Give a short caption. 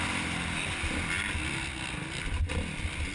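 KTM motocross bike engine heard from the rider's helmet camera, revving hard and falling off again and again as the throttle is opened and shut around the dirt track.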